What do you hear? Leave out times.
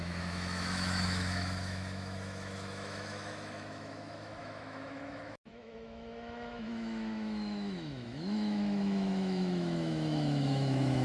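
Motorcycle engines passing through a bend one after another, their pitch falling as the riders roll off and rising again as they accelerate away.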